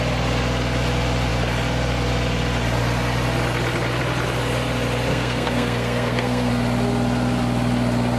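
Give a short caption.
Diesel engine of a John Deere 35G compact excavator running steadily under digging load.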